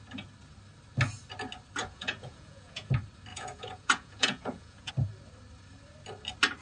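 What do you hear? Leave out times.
Ratchet wrench clicking in short, irregular runs as it works the nut of a front stabilizer bar end link.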